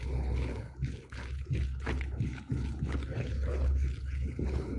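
Fingers mixing boiled rice with runny masoor dal and fried rohu fish on a plate: wet squishing with many small clicks, over a low steady hum.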